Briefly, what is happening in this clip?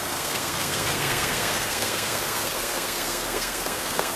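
Steady rain pouring down, an even hiss.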